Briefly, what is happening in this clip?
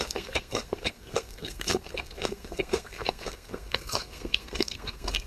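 Close-miked eating: a person biting and chewing crunchy food, a dense run of crisp crunches with a few louder bites.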